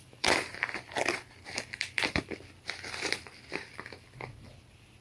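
A small glass jar of dried hibiscus being handled and opened. There is a sharp click about half a second in, then a run of light crinkling and crackling that dies away near the end.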